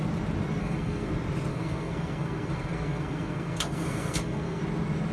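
Sawmill's old Detroit Diesel engine running steadily, driving the circular saw through a red oak log. About three and a half seconds in there is a brief sharp noise lasting about half a second.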